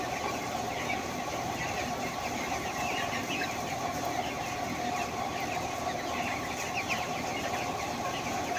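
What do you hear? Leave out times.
A large flock of broiler chickens, a dense, continuous chatter of short chirps and clucks over a steady machine hum.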